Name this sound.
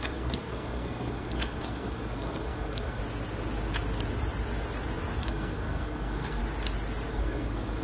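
camera lens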